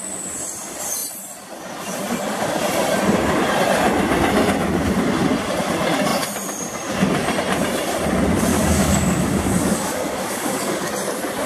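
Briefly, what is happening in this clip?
CSX freight train rolling past close by: a steady rumble of steel wheels on rail, with clickety-clack over the rail joints.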